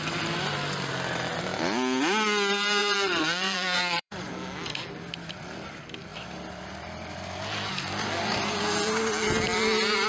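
Small motocross bikes' engines revving hard, a high whine rising and falling with the throttle. It is loudest from about one and a half seconds in, breaks off sharply halfway through, then quieter engine sound builds again toward the end.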